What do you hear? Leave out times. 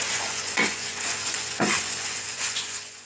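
Food stir-frying in a nonstick pan, with a wooden spatula knocking and scraping against the pan a few times.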